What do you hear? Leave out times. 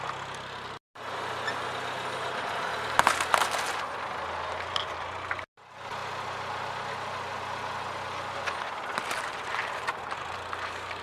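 Car engine idling as the car creeps over gravel, with a few sharp crunches and cracks as small objects are crushed under a front tyre. The sound breaks off briefly several times where the clips are cut together.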